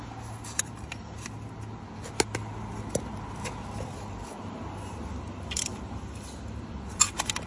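A steady low hum in the background, with scattered light clicks and taps as a metal hand tool is handled against the engine's casting.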